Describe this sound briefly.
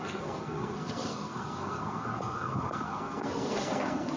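A siren wailing, its pitch rising and falling continuously.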